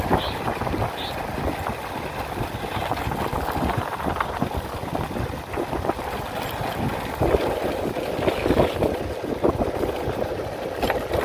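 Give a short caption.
Motorcycle riding at low road speed, its engine running under heavy wind buffeting on the microphone, the noise rising and falling unevenly.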